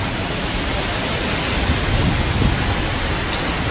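Steady rain pouring down, an even hiss, with a brief louder low rumble about one and a half seconds in.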